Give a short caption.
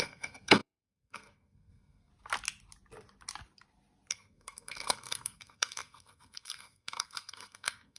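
Pressed eyeshadow powder being scraped and crumbled out of a plastic toy makeup palette: a metal pick scratching at the pans, dry crackle of crumbling powder and small plastic clicks.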